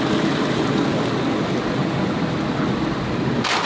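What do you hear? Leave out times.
Hot oil sizzling steadily as chicken fries in a cast-iron cauldron, with three short sharp knocks.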